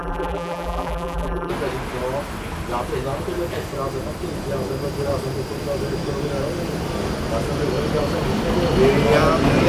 Restaurant at the railway station Bubeneč
When you get off from the train in the railway station in Bubeneč, you have to pass around classic Nádražka pub with small garden. It is very popular not only for passengers waiting for the train because of very small prices. Pubs called Nádražka like this one, became certain local colour of small railway station in all over the Prague. Passenger and goods trains constantly passing around, create forced pauses in never ending conversations of local barflies. Just innkeeper never calm down.